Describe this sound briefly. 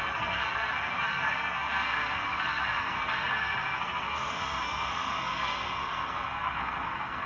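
HO scale model train running on the layout, its locomotive sound decoder playing diesel engine noise as a steady hiss-like drone.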